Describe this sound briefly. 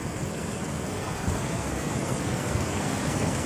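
Muddy flash-flood torrent carrying debris, rushing steadily and growing slightly louder.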